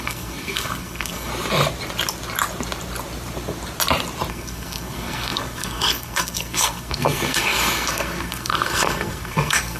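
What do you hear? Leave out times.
Close-miked chewing of baked chicken, with frequent short wet smacks and clicks of the lips and mouth, and sucking sounds as sauce is licked off the fingers.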